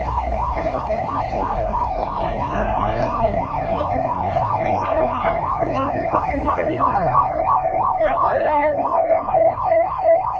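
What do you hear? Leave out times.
An emergency vehicle's siren in a rapid yelp.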